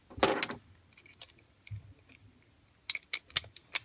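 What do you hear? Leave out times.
Irregular small clicks, taps and scrapes of a screwdriver and metal parts being handled inside the open chassis of an Anchor Liberty portable PA system, with a handful of louder sharp knocks scattered through.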